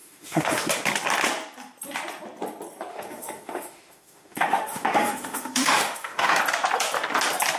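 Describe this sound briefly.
A dog biting and mouthing an empty 2-liter plastic soda bottle, the thin plastic crackling and crunching in about five bursts with short pauses between.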